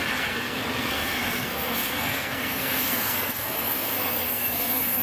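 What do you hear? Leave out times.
A DB InterCity train passes close by. Sharp ticks come as it approaches.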